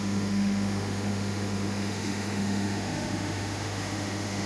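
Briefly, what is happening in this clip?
Steady low machine hum over a hiss, the running noise of aquarium equipment.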